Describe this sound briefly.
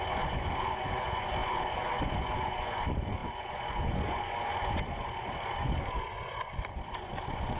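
Wind buffeting the microphone of a bike-mounted camera while riding at speed, with a steady rolling hiss and hum of bicycle tyres on wet asphalt.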